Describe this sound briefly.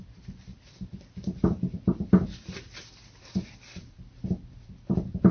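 Paper towel dabbing and rubbing on a wet epoxy-coated art panel, lifting off ink: quiet, irregular soft dabs.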